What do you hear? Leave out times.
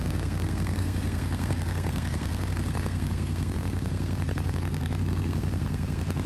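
Yamaha Ténéré 700's 689 cc parallel-twin running through an aftermarket HP Corse titanium high-mount silencer.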